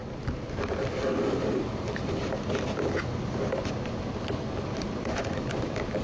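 Scattered small plastic clicks and handling noise from fitting a syringe into a Graseby MS16A syringe driver and fastening it in place.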